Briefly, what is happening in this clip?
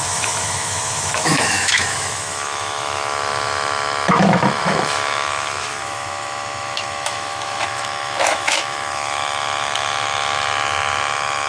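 A combustion analyzer's sampling pump buzzing steadily as it draws flue gas from the boiler during a combustion test. A few short knocks and bumps come over it.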